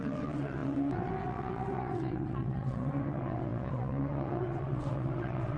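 A performance car's engine running at high revs, its pitch rising and falling, with some tyre squeal, under a public-address announcer's voice.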